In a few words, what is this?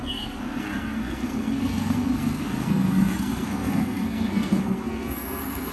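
traffic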